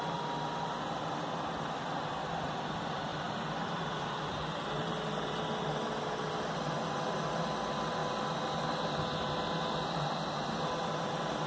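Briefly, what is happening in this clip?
DIY 3D printer running: a steady whir with stepper motors whining in short steady-pitched tones of varying length that start and stop as the print head traces the letters.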